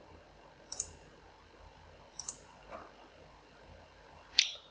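Computer mouse clicks: four separate clicks, the first two each doubled as press and release, the last the loudest.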